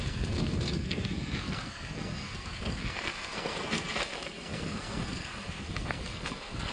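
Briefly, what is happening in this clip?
Wind rushing over the microphone and knobby tyres rumbling on a dirt singletrack during a fast mountain-bike descent, with scattered clicks and rattles from the bike over bumps.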